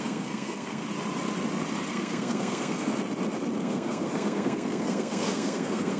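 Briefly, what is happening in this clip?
A small engine running steadily, with a thin steady whine, over a constant rushing noise.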